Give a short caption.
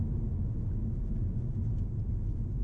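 The cabin of a 2013 Volkswagen Passat 2.0 TDI on the move: the four-cylinder turbodiesel runs under a steady low rumble of road and tyre noise, its engine note shifting a little now and then.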